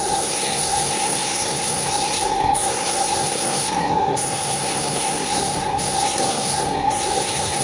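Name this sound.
spray gun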